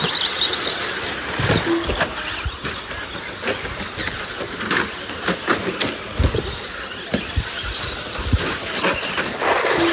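Radio-controlled cars racing on a dirt track: motors whining up and down in pitch, with several sharp knocks and clatters from the cars.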